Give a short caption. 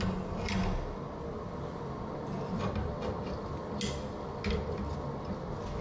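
Brass compression shutoff valve being threaded onto a copper stub-out and tightened with two wrenches: scattered metal clinks and knocks.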